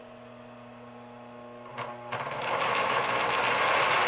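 HOGE 1000 tinplate streamliner locomotive's electric motor and gears buzzing as it runs a short way along the track. The buzz starts with a click about two seconds in, swells, then dies away with another click.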